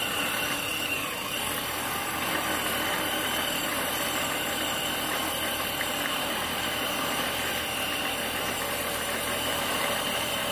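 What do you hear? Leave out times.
Homemade table saw driven by a salvaged water-pump motor, running steadily while a wooden board is fed through the blade.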